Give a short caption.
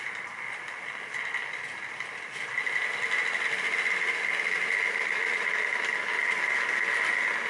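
Model train running on the track: a steady electric-motor whine with wheel rattle.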